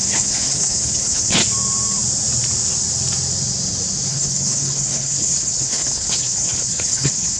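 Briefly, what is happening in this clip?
Steady high-pitched drone of insects in tropical vegetation.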